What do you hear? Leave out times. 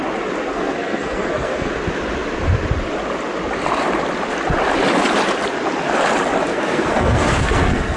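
Shallow trout stream running over rocks in a steady rush.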